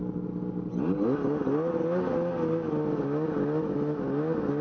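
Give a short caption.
Ski-Doo Summit X 800 snowmobile's two-stroke engine under way.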